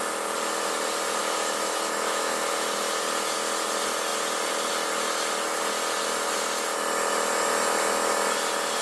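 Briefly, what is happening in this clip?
Sandblast cabinet nozzle giving a steady hiss of air and abrasive as it strips blue paint and rust off a pressed-steel toy truck panel.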